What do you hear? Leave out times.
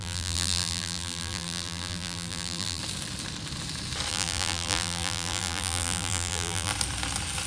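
Sizzling and hissing on a hot grill, with small pops.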